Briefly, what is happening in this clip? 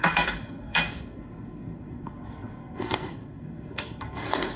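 Oyster shells and tableware clinking and clattering on a plate, in scattered sharp clinks.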